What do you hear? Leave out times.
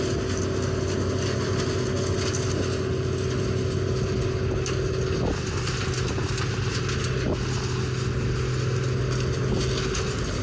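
CLAAS Mega 204 combine harvester running steadily as it harvests dry feed corn, with a steady engine and machinery hum. Scattered sharp cracks come from stalks being pulled into the corn header and broken.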